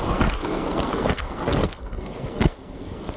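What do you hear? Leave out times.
Whitewater kayak being paddled down a river riffle: steady rushing and splashing of moving water around the hull and paddle blades.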